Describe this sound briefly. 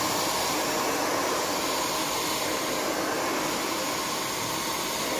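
Handheld hair dryer blowing steadily.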